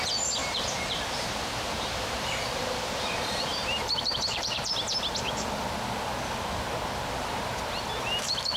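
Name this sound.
songbird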